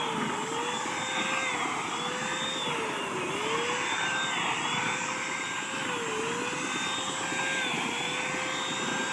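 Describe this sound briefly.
Handheld electric paint spray gun running continuously as it sprays roof-tile paint, a steady motor whine over a hiss.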